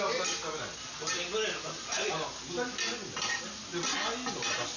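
Metal spatulas scraping and tapping on a hot iron teppanyaki griddle as pork, cabbage and vegetables are tossed and fried, over a steady sizzle. The scrapes come about twice a second.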